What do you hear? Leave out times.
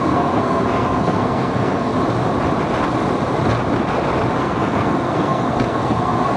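Vehicle in steady motion: a continuous rumble with a constant whine over it, unbroken throughout.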